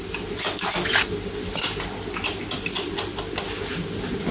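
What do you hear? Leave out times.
Barber's scissors snipping through wet, curly hair: faint, sharp cuts in quick, irregular runs.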